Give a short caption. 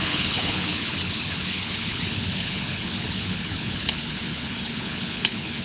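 Car cabin noise on a wet road: a steady low engine and road hum with a hiss of tyres on wet pavement.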